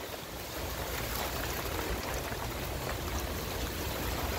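Light rain falling, a soft even hiss with scattered patter of drops, over a low rumble.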